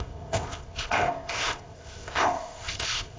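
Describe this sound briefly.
Irregular rubbing and scraping with scattered knocks.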